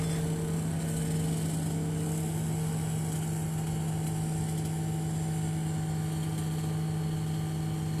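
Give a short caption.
Piston engines of propeller tow planes: one runs steadily throughout.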